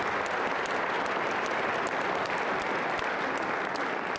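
An audience applauding: a dense, steady wash of many people clapping at once.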